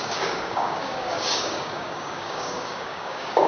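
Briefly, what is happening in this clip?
Steady hiss of hall room noise.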